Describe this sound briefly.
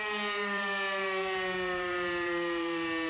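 E57 electromechanical civil-defence siren sounding a test alarm. Its tone first falls as it coasts down.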